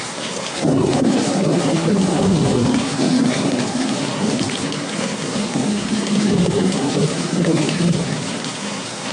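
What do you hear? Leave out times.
Steady rain with thunder.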